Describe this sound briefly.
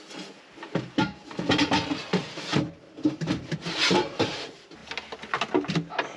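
Irregular clatter and knocks of metal cookware and kitchen gear being handled and moved about on a wooden counter, with some brief rustling.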